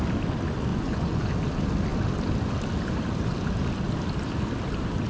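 Steady noise of wind and surf, even throughout, with no distinct knocks or calls standing out.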